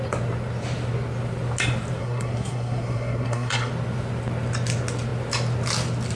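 A fork clicking against a plate of sautéed mushrooms a few sharp times, with soft chewing and mouth sounds over a steady low hum.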